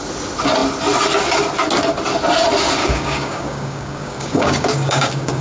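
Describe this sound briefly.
Plastic pipe fittings and tools being handled on a workbench.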